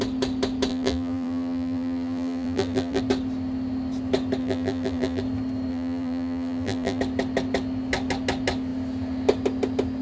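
A running bench power supply with its cooling fans, giving a steady hum, with bunches of sharp, rapid clicks.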